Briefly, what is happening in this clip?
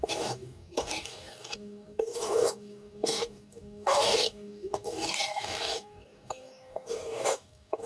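Metal ladle stirring and scraping thick fried goat's blood against a metal pot.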